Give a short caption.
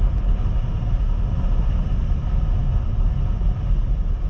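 Wind buffeting the microphone of a moving motorcycle, a steady low rumble, with the motorcycle's engine running beneath it.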